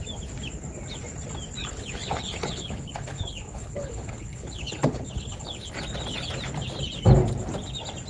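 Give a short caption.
Baby macaque eating mashed food from a plastic bowl: faint wet smacking and small clicks.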